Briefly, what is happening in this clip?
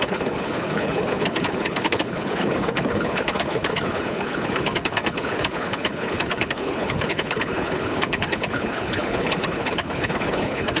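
Racing lawnmower's motorbike-derived engine running hard under load, heard onboard under heavy wind rumble on the microphone. The level stays steady throughout.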